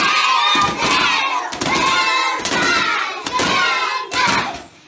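A class of young children shouting together in unison, loud phrase after phrase about once a second, with a short pause near the end.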